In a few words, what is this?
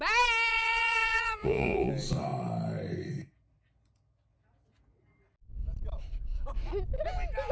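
voice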